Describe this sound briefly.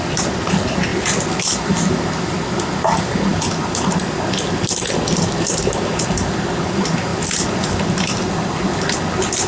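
Short, scattered crackles and clicks from handling a foil spice-mix sachet and a spoon as masala powder is sprinkled over raw fish in a plastic bowl, over a steady low hum.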